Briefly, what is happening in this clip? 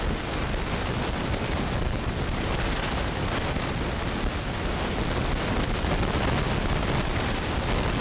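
Wind buffeting the camera microphone.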